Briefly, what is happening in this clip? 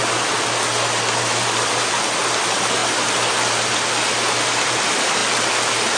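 Steady, even rushing noise throughout.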